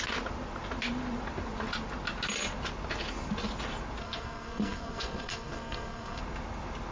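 Scattered light clicks and clacks from the plastic case of a 12 V jump starter being handled and pulled apart, with the sharpest clacks about two seconds in and near the end.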